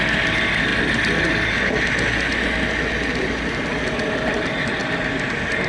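N scale model freight train rolling past on its track, the wheels making light, rapid, irregular clicking over a steady running rush.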